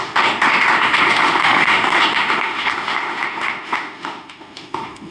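Audience applauding: a short round of clapping from a small crowd in a hall, with one or two louder clappers standing out, dying away about four seconds in.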